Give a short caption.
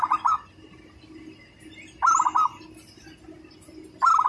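Zebra dove (perkutut) cooing.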